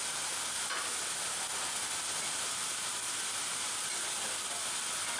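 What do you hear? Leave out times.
Crêpes sizzling in hot crêpe pans, a steady high hiss, with a few light clicks of a spatula against a pan.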